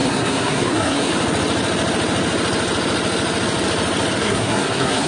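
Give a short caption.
A boat engine running steadily and loudly at close range, with a fast, even pulse.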